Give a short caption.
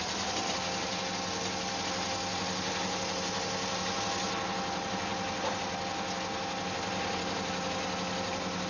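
Tractor engine running steadily at working revs while pulling a potato ridger through the field, heard from the driver's seat.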